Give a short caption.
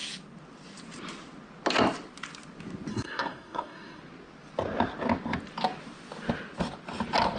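Metal parts of an NP435 transmission being handled: scattered clinks and knocks with stretches of scraping and rattling.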